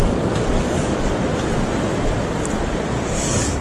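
Wind buffeting the microphone over the steady wash of shallow surf running up flat, wet sand.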